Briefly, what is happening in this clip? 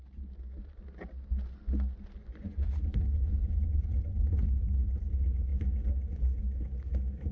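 Low wind rumble buffeting the microphone of a camera carried along a forest dirt path, dropping away briefly a few times, with irregular crunching footsteps and twig snaps underfoot.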